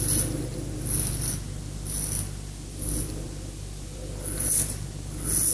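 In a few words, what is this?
straight razor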